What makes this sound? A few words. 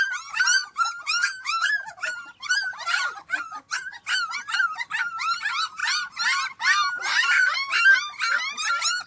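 puppies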